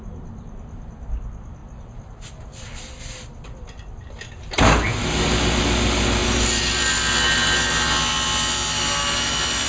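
Table saw switched on about four and a half seconds in with a sudden loud start, then running steadily with the blade crosscutting a wooden board to length; a few light knocks of the board and fence being handled before it starts.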